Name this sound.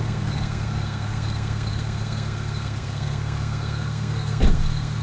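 car door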